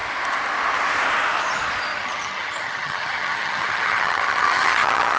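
Road traffic: cars passing on the road alongside, a steady rush of tyre and engine noise. It swells about half a second in, eases off, then builds to its loudest near the end as another car draws close.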